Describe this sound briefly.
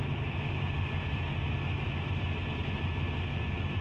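Diesel locomotive engines running steadily at low revs: a deep, even hum with a hiss above it and no change in level.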